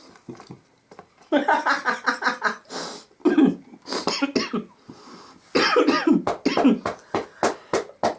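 A woman laughing in quick rhythmic bursts that turn into a fit of repeated coughing. She is choking on cottage-cheese filling that went down the wrong way while she laughed.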